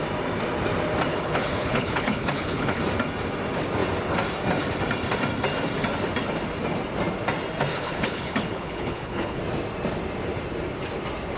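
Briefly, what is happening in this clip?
Passenger train coaches rolling past, wheels clicking and clattering over the rail joints.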